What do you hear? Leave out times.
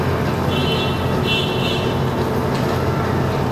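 Steady low rumble and hum of background noise, even throughout.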